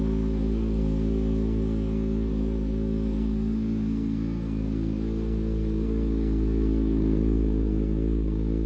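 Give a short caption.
2022 Kawasaki Ninja ZX-6R's 636 cc inline-four, fitted with an M4 slip-on exhaust, idling steadily.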